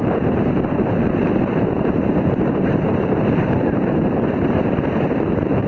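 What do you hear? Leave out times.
Steady wind buffeting the microphone over a rushing of boat and sea noise.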